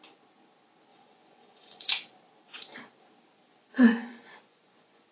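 Scissors snipping through hair: one crisp snip about two seconds in and a lighter one shortly after. About four seconds in comes a short vocal sound from a woman.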